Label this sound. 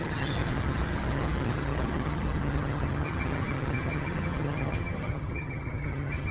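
vehicle engine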